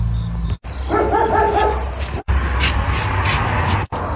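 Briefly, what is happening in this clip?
A dog barking in short runs, with the sound dropping out abruptly several times.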